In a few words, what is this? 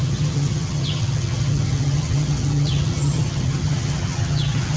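bird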